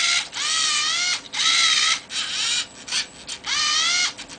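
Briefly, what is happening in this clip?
Lego Mindstorms NXT servo motors whining in many short runs, the pitch wavering as each starts and stops, with clicks between runs, as the robot's arms flip, rotate and turn a Rubik's Cube.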